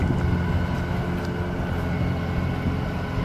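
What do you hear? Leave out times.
Steady engine drone of a rice combine harvester working the field.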